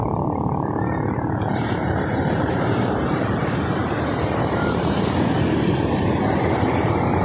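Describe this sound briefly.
Steady rushing outdoor background noise.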